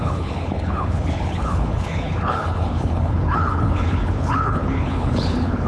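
Crows cawing repeatedly, about one short caw a second, the calls growing louder near the end.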